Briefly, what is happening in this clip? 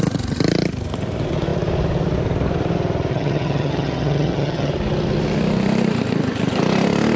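Mini bike's Tillotson 225cc single-cylinder engine running under way.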